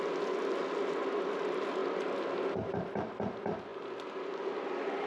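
A silicone spatula knocked against the rim of a pan about six times in quick succession, shaking off cooked black rice, over a steady hiss and hum from the pan on the induction cooker.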